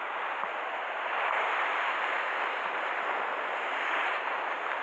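Sea surf washing against the rocks below, a steady rushing that swells a little about a second in, with a few small clicks.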